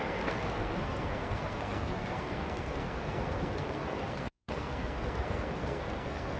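Steady rushing noise at a railway station platform beside a parked passenger train, with no distinct events. The noise cuts out completely for an instant about four seconds in.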